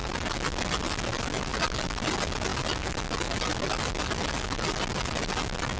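Steady rush of wind and engine and tyre noise from a motorcycle cruising at about 100 km/h on a highway, with the wind buffeting the microphone.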